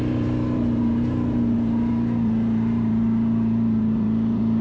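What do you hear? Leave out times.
Toyota LandCruiser engine running steadily under load as it tows a heavy caravan through soft sand.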